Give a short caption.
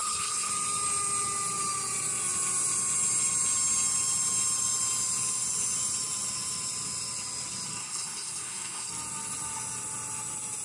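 Simulated locomotive engine sound from an MRC Sound and Power 7000 controller's loudspeaker.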